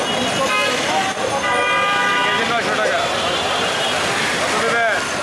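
Busy market street din: many voices talking over one another, with vehicle horns honking several times. One horn blast is held for about a second.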